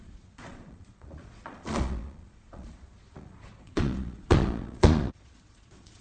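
Knocks and thuds from a new pre-hung entry door and its frame being worked into the rough opening: one about one and a half seconds in, then three sharper, louder ones about half a second apart a little past the middle.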